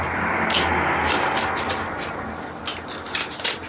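A tarot deck being shuffled by hand: a faint rustle of cards with light clicks, fading away in the second half.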